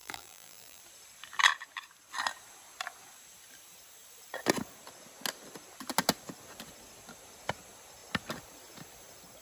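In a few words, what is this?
cookware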